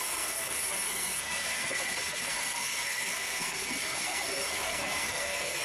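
Sawmill machinery running with a steady, high hiss and a thin, steady whine.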